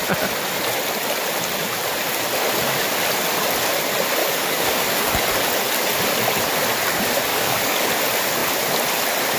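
Shallow river water flowing steadily over a cobbled bed, an even rushing hiss. A brief burst of a person's voice at the very start.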